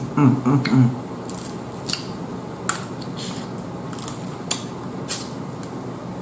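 Eating boiled blue crab by hand: sharp cracks and snaps of shell being broken apart, with wet sucking and smacking as meat is pulled from the shell pieces. A few short hums of enjoyment come about half a second in.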